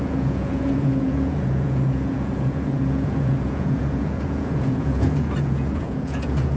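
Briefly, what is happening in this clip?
Engine of an old belt-driven combine harvester running steadily at an even speed.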